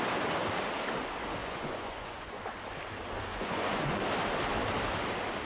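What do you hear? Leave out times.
Baltic Sea surf breaking on a sandy beach and washing up the sand.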